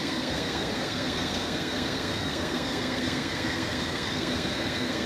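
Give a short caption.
Steady flight-deck noise of a Boeing 737 on approach: loud airflow and engine/air-conditioning noise with a constant hum and a steady high tone.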